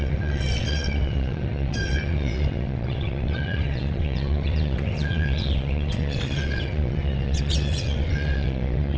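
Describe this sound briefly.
Many small birds chirping in quick, overlapping short calls.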